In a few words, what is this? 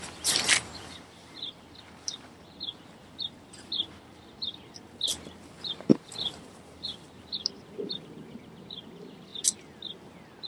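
bird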